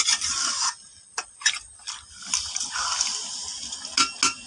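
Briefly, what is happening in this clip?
Metal spatula stirring and scraping chicken and potatoes in a thin curry gravy in a metal pan, with the liquid sloshing and sharp clinks of the spatula against the pan.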